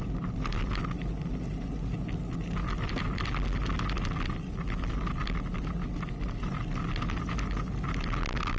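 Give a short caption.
Wind buffeting an action camera's microphone on a moving road bicycle, over steady tyre and road noise. Short clicks and rattles come frequently throughout.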